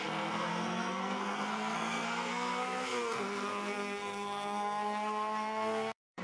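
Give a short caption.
Historic race car's engine accelerating hard uphill out of a hairpin.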